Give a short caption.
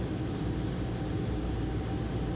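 Boeing B-29 Superfortress's four Wright R-3350 radial engines running steadily on approach to landing, heard inside the cockpit as a loud, even drone with a deep rumble.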